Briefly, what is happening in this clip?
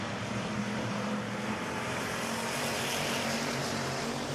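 A field of dirt-track stock cars racing at speed, their engines running hard together in a loud, steady drone that swells a little as the pack passes.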